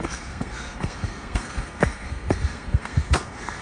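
Footsteps of a hiker walking briskly up a rocky, rooty forest trail, about two steps a second.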